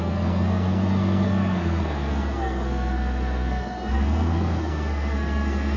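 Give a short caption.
Caterpillar 938G wheel loader's diesel engine running under load while it drives and pushes sand, swelling and easing in turns.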